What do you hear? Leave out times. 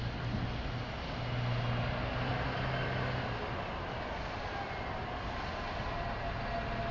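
A city bus running.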